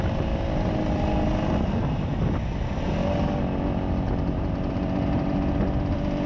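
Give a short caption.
Yamaha YDS3's air-cooled two-stroke parallel-twin engine running at a steady cruising speed, with heavy wind noise on the microphone.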